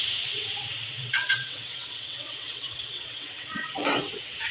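Beef korma sizzling gently in an aluminium pot while a wooden spoon stirs it. The steady hiss fades slowly, and there are a few scrapes and knocks of the spoon against the pot, mostly near the end.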